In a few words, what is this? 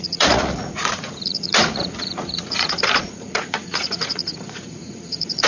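knocks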